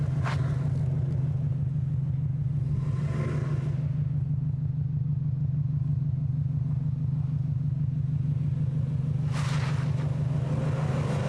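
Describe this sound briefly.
GMC Sierra pickup engine running with a steady, loud low drone while the truck slides on snow. Brief rushing bursts of noise come now and then over it.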